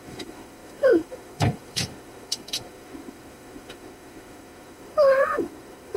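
A cat meowing: a short falling mew about half a second in, then a longer mew that drops in pitch at its end and a brief one right after it near the end. Two sharp clicks come in between.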